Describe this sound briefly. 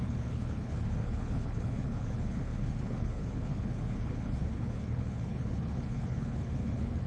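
Steady low drone heard inside the cabin of a 2009 NABI 40-LFW hybrid transit bus: its Cummins ISB 6.7-litre diesel and Allison EP40 hybrid drive running, mixed with road noise.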